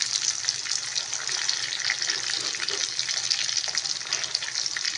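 Shallots and garlic cloves sizzling in hot oil in an iron kadai, with a steady hiss and scattered small crackles: the tempering stage of a South Indian kuzhambu, after mustard seeds and fenugreek.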